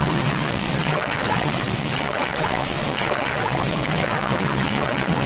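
Heavy rain and river water, with a swell of splashing about once a second as horses wade through a swollen river ford.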